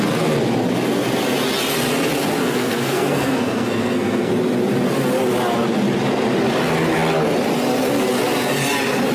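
Several small winged dirt-track sprint car engines running hard together as the cars race around the oval, with a brighter sweep as cars pass about one and a half seconds in and again near the end.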